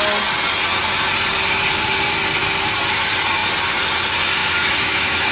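Sawmill band saw ripping a small log lengthwise, running with a steady, even noise.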